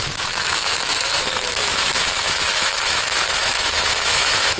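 Wet, freshly washed bathua greens dropped into hot mustard oil in a wok, sizzling and crackling steadily. The sizzle stops abruptly near the end.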